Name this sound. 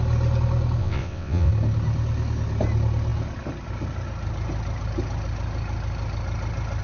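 backhoe loader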